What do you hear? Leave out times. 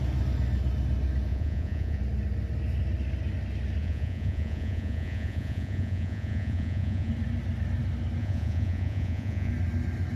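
A string of diesel-electric freight locomotives passing close under power: a loud, steady low engine rumble with the rolling sound of wheels on rail.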